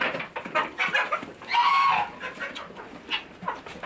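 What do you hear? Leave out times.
Chickens clucking in the background.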